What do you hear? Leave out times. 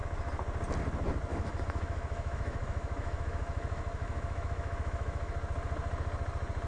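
A KTM 390 Adventure's single-cylinder engine runs steadily as the bike rolls down a loose, rocky dirt track.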